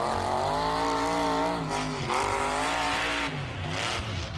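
Half-ton pickup's engine revving hard in a demolition derby, its pitch wavering at high revs and dropping about three and a half seconds in.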